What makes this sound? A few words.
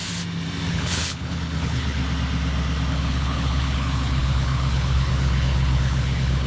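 car engine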